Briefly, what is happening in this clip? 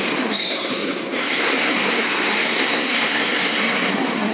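Continuous machinery noise of a railway bogie assembly shop, with occasional metallic knocks.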